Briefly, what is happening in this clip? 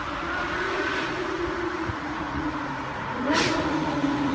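Porsche 991 GT3 RS flat-six engine accelerating hard.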